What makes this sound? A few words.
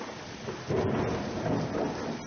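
thunderstorm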